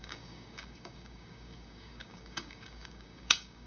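Plastic pieces of a Fangshi Shuangren 54.6 mm 3x3 speedcube clicking as the taken-apart cube is fitted back together by hand: scattered light clicks, with one sharp snap about three and a half seconds in.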